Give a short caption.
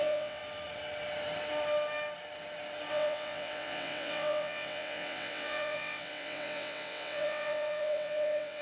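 CNC router spindle running with a steady whine over a hiss of cutting as its small carving bit routs a floral relief into a wooden door-frame board. The level wavers as the bit works along the pattern.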